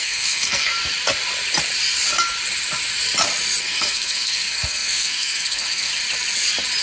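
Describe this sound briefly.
Steady high-pitched insect drone, with scattered light clicks and taps in the first part.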